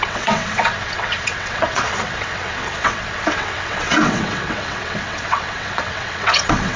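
Irregular light clicks and taps from a shallow plastic tub of hatchling common snapping turtles scrambling and snapping at worms, with one louder knock about three and a half seconds in.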